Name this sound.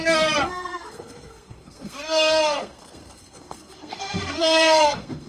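goat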